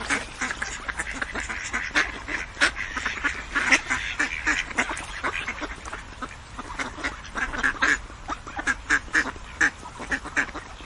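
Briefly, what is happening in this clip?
Many ducks quacking, short calls overlapping in a busy, continuous chatter over a steady low rumble.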